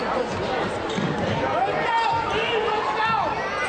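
A basketball game in a gymnasium: the ball bouncing on the hardwood court and short squeaks of players' shoes, over crowd voices and shouts echoing in the hall.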